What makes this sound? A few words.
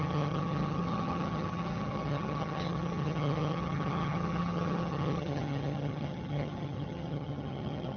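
electric motor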